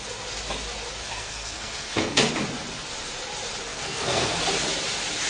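Food sizzling in a wok over a gas burner, with a sharp knock about two seconds in. From about three and a half seconds in, a wooden spatula stirring in the wok makes the sound louder and busier.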